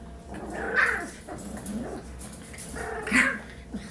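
A small puppy yipping twice in short high barks, about a second in and again about three seconds in.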